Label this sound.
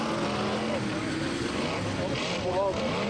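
combine harvester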